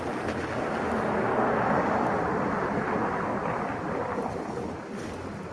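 A car driving past on a snow-covered street: tyre noise that swells about one and a half seconds in, then fades away.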